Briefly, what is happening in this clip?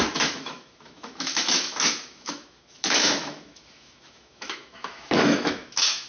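Flat pry bar levering and scraping cut strips of 3/8-inch engineered hardwood flooring out of the floor, with the loose wood pieces knocking and clattering on the boards in irregular clusters.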